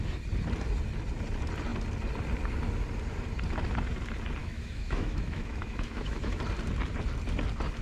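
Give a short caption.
Mountain bike riding fast down a loose slate-gravel trail: tyres crunching over stones and the bike rattling over bumps, with many short clicks and knocks over a steady low rumble of wind on the microphone.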